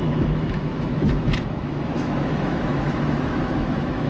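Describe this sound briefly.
Car driving along a road: steady engine and tyre noise with a low hum.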